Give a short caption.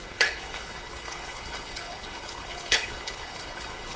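Pork chops in sauce sizzling in a small frying pan, with about three sharp knocks of a utensil against the pan as they are stirred.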